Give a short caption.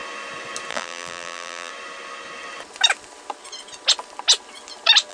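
Spatula scraping and stirring browned ground beef and onions in a nonstick skillet.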